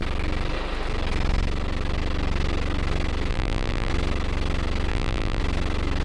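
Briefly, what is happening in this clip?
Scania N310UA bus engine heard from inside the passenger cabin, running steadily with a deep low drone and level pitch.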